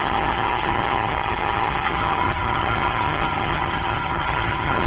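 Evinrude E-TEC 130 two-stroke outboard motor running steadily at speed under load while towing, over the rush of the churning wake and wind.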